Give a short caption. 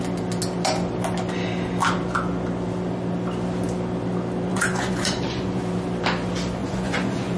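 Scattered light clicks and taps of tableware, a syrup bottle and utensils on a plate, over a steady low hum.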